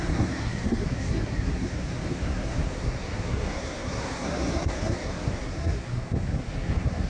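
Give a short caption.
Sea waves breaking and washing up a sand beach, a steady rushing surf.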